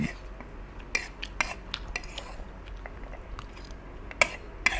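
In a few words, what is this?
cutlery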